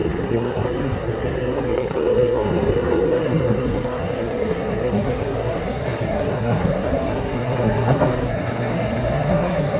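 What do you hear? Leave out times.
Kintetsu 5211 series electric train running, heard from aboard motor car Mo 5212. A whine of several tones rises slowly in pitch as the train gathers speed, over a steady rumble of wheels on rail.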